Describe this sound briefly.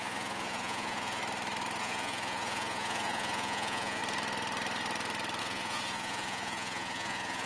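Hayter Harrier 48 petrol lawn mower engine running.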